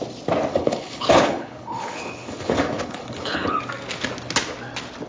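Gift-wrap paper being torn and crumpled off a cardboard toy box: a run of crackling rips, the loudest about a second in.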